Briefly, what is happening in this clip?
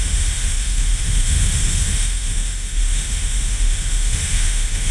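Strong wind buffeting the action camera's microphone: a heavy low rumble under a steady hiss.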